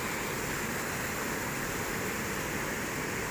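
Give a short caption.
Muddy floodwater from a river in spate rushing over a concrete road, a steady loud rush of water.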